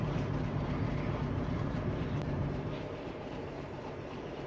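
Diesel locomotive engine running with a steady low hum, which drops noticeably in level about two-thirds of the way through.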